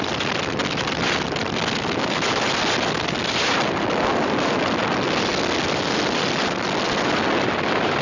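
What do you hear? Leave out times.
Loud rush of wind and road noise from a car driving along a highway, the wind buffeting the phone's microphone in gusts.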